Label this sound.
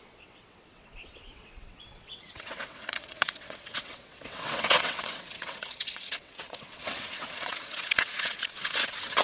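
dry leaves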